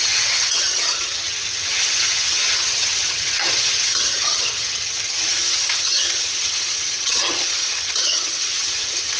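Jackfruit and onion pieces sizzling in a little oil in a steel kadhai while a steel ladle stirs them continuously, with sharp scrapes and knocks of the ladle against the pan every second or two. The steady stirring keeps the dry-fried vegetable from sticking.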